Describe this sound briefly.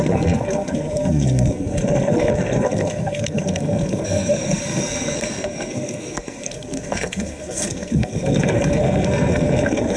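Underwater sound of a diver working on the seabed.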